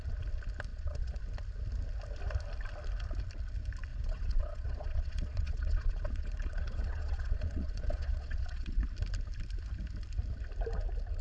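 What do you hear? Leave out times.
Underwater sound on a coral reef, heard through a submerged camera: a steady low rumble of moving water with scattered sharp clicks and small gurgles.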